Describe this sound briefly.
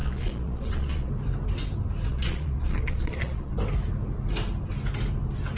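Magic: The Gathering proxy cards being handled: light clicks and rubs of card stock between the fingers, over a steady low hum.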